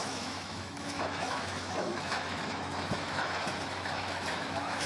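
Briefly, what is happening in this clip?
Bridge demolition: continuous crunching and breaking noise with many sharp knocks and cracks scattered through it, over a steady low hum.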